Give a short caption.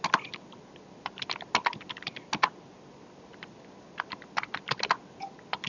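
Computer keyboard keys being typed in short irregular bursts of clicks.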